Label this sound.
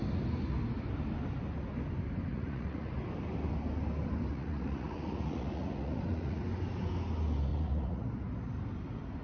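train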